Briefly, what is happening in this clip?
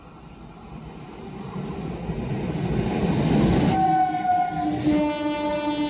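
Indian Railways electric locomotive hauling an express passenger train through a station.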